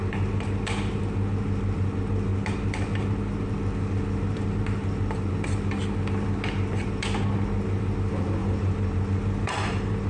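Wooden spatula clicking and scraping against a nonstick frying pan as chicken simmering in a little water is stirred, with scattered knocks, the sharpest near the end. A steady low hum runs underneath.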